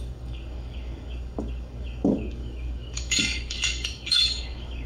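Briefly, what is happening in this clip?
Irregular metallic clicks and clacks of a Glock pistol being field-stripped by hand: the slide coming off the frame and the barrel and recoil spring being lifted out and set down on a cloth.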